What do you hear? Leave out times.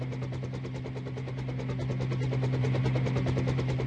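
Double Horse 9053 coaxial RC helicopter running its motors and rotors: a steady hum under a very fast, dense rattle from the motors and gears.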